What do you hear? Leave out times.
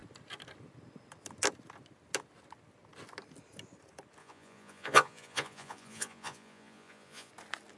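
Irregular sharp clicks and taps of zip ties being handled and fastened on a plastic wheelbarrow.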